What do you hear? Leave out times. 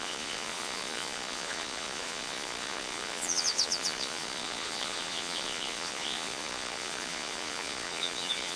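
Steady rush of a stream flowing over rocks.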